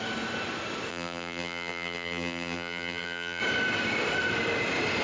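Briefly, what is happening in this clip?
R160A New York City subway train rolling past along the platform, its wheels squealing in thin high tones over the steady running noise.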